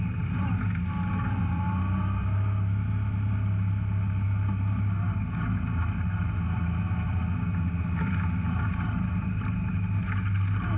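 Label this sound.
engine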